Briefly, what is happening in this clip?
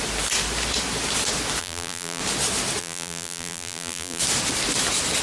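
A plastic nail-tip colour wheel and small plastic items being handled: faint scattered light clicks and rubbing.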